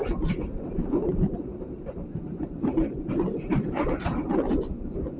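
Local passenger train running on the rails: a steady low rumble with irregular clattering and rattling from the wheels and carriages.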